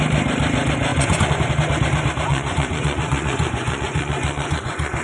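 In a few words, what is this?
motorcycle engine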